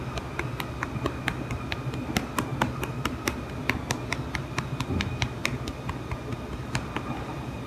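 A hand patting a long-haired cat's back: faint, irregular light taps, roughly two to four a second, that stop a little before the end.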